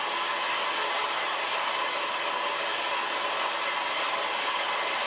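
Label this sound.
scroll saw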